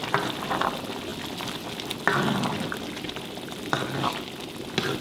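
A wooden spoon stirs vegetables through simmering broth in a stainless steel wok. A steady sizzling hiss runs under a handful of scrapes and knocks as the spoon hits the pan, the loudest about two seconds in and at the very end.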